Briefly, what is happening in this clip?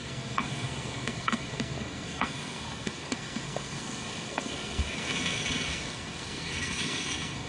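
Wooden paddle striking the outer wall of an unfired clay pot, beating it into shape.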